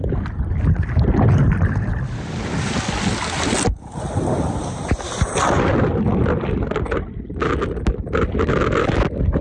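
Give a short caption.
Water rushing and splashing down an enclosed water slide as the rider slides through it, with water and wind buffeting the microphone.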